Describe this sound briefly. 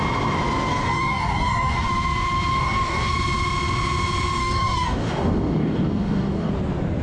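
FPV quadcopter's motors and propellers whining over a steady rush of air.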